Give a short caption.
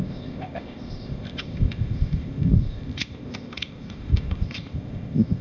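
Wind rumbling on the microphone.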